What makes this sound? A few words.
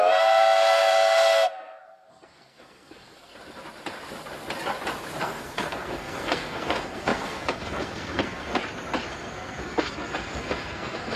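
steam train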